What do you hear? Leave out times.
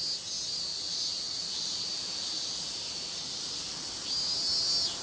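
Insects shrilling in a steady high chorus, with stuttering pulsed phrases that come and go over it. It grows gradually louder.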